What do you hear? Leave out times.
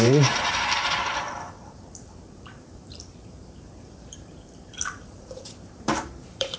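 Plastic water bottle being handled: scattered clicks, knocks and crinkles as the cap is twisted and the bottle is moved and set down on the table.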